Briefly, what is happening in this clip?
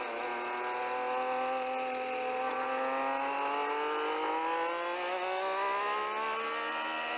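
Renault RE40 Formula One car's 1.5-litre turbocharged V6 heard from the onboard camera.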